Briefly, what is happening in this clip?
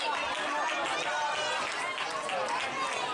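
Chatter of several spectators talking over one another close by, no single voice clear.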